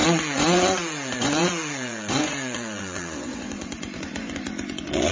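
Stihl MS661C two-stroke chainsaw running and revved again and again, its engine note climbing and dropping back in quick throttle blips.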